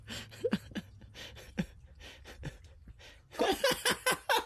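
A woman gagging and retching in disgust at the taste of cherry ice cream. Faint small sounds come first, then about three and a half seconds in a quick run of loud, short retching noises.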